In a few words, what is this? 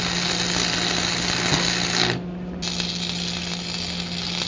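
arc welder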